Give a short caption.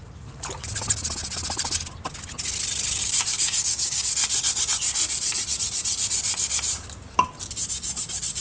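Abrasive scouring of rusty metal parts, a fast rasping scrape in repeated passes with short pauses between them: rust and old paint being taken off.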